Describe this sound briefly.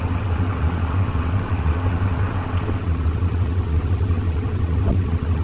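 Steady low hum of an idling engine, unchanging throughout.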